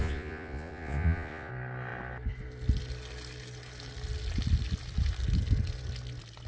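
Water pouring and trickling, with a few dull low knocks about four to five seconds in.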